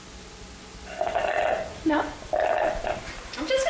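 Two short, rough, voice-like sounds about a second apart, coming after a quiet first second, with a brief vocal sound near the end.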